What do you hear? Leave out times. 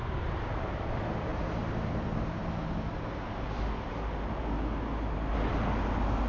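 Steady rumble of riding a bicycle: wind buffeting the camera microphone together with rolling noise.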